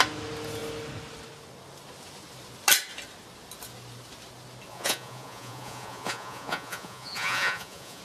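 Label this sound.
metal parts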